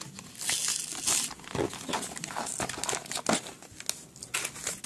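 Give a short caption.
Paper-card backing being torn and peeled off a plastic blister pack, a Pokémon TCG pin collection.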